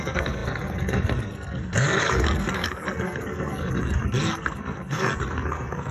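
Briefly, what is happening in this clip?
Lamborghini Urus twin-turbo V8 engine and exhaust running at a steady idle.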